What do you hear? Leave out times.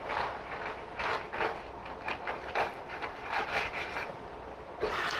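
A cigarette lighter flicked over and over, a run of short clicks and rasps from the spark wheel.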